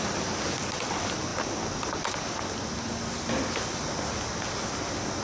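Steady low room hum with a few short, sharp clicks, the loudest a little over one and a half seconds in.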